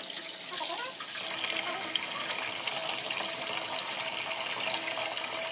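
Kitchen tap running steadily into a stainless steel sink, the stream splashing over hands as they rinse under it.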